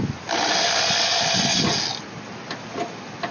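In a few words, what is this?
power drill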